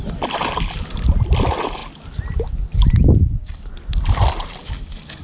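Wind buffeting an action camera's microphone in irregular low rumbling gusts, the strongest about three seconds in.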